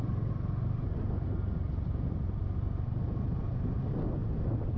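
Yamaha motorcycle being ridden steadily in fourth gear at around 30 km/h, its engine and a heavy low wind rumble on the microphone running together as it slowly gains speed.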